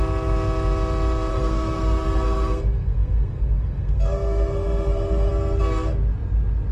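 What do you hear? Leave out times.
Multi-chime air horn of an EMD SD40-3 diesel locomotive, heard from inside the cab.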